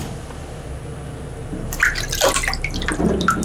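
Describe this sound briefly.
Yanagiba (sashimi knife) blade being rubbed back and forth on a wet whetstone, a quiet steady scraping with a few brief breaks.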